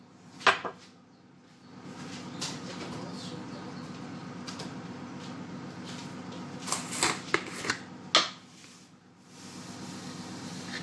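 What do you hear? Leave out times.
Kitchen cabinet doors and things inside being knocked and handled.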